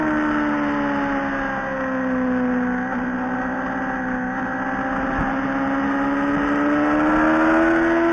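Motorcycle engine running under way as heard from the bike itself, over steady wind rush. The engine note drops about one and a half seconds in, then climbs gradually and eases slightly near the end.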